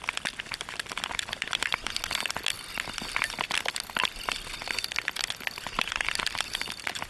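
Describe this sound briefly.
Rain drops striking the sealed plastic housing of a GoPro camera in a downpour: a dense, irregular crackle of sharp ticks.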